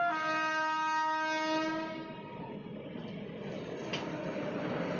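Oil tank wagons of a freight train rolling past with a steady rumble and wheel clatter on the rails. A locomotive horn sounds one blast of about two seconds near the start, and a few sharp clacks come later.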